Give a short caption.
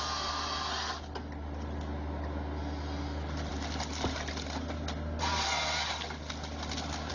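Tracked excavator fitted with a tree-harvester head working.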